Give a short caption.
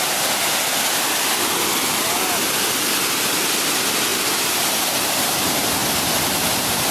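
Aubrey Falls, a waterfall on the Mississagi River, rushing steadily as water pours over the rock ledges.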